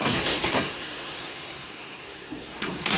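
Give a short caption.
Kitchen clatter of cookware: scattered clinks and knocks of a utensil against a glass bowl and a stainless steel pot.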